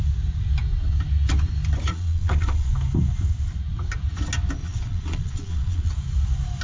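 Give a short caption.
Scattered small clicks and knocks of hardware and line clips being worked loose by hand on the bracket beside a car's washer-fluid tank, over a steady low hum.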